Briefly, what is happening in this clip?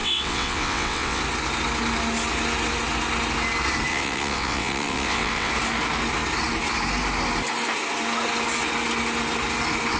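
Heavy diesel engines of a Cat 320 excavator and a stuck dump truck running steadily while the excavator's bucket pushes the truck out of the mud.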